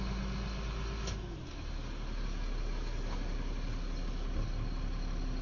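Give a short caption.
CAT C7 diesel engine of a Ford F-650 dump truck running steadily.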